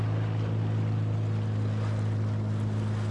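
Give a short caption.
A small boat's motor running steadily at cruising speed, with water rushing and splashing along the hull.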